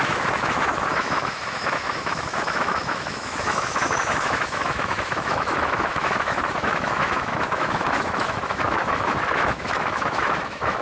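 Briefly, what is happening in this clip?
Coromandel Express passenger coaches running at speed, heard from an open coach doorway: a steady rush of wheel-on-rail noise and wind, with a faint high-pitched squeal now and then as the train rounds a curve.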